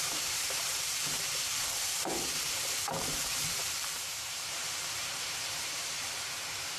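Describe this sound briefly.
Diced onions sizzling in hot oil in a metal sauté pan, the hiss slowly easing off.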